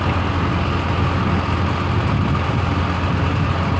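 Steady engine and road noise inside the cab of a 2022 Freightliner truck under way, an even low rumble with no changes.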